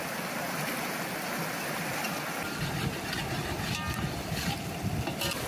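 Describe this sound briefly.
Shallow river rushing steadily over stones, broken by several abrupt edits.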